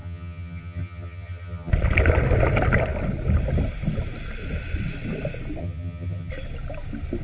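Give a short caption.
A scuba diver breathing through a regulator underwater.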